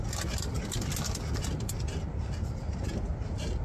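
Tortilla chips being chewed: a quick run of sharp crunches in the first second or so, then softer, scattered crunching, over a steady low rumble.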